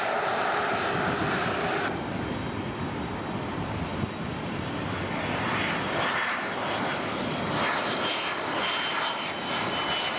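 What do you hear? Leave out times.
Jet airliner engines in three clips cut one after another.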